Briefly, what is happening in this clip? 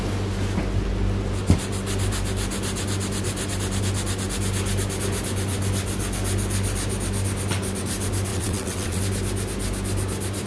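Coloured pencil scratching rapidly back and forth on paper as an area is shaded in, over a steady low hum.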